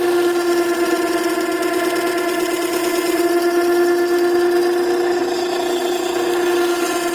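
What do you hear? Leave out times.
Makita 9820 electric water-stone sharpener running with a steady whine while a steel chisel bevel is ground freehand against its wet wheel, giving a continuous grinding hiss.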